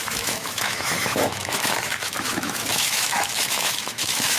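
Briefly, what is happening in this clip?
Clear plastic bag around a computer keyboard crinkling and crackling as it is handled and lifted out of its cardboard box.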